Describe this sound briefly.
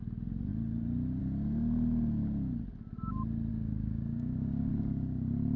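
2017 BMW R1200 GS Rallye's liquid-cooled boxer twin on its stock exhaust, heard from onboard.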